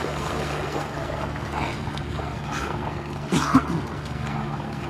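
Pool water churning from a fountain jet at the surface, with water sloshing around a person wading in. A steady low hum runs underneath, with a few short splashes around the middle.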